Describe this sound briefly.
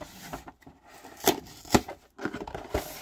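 A cardboard box being opened by hand: rustling and scraping of the carton.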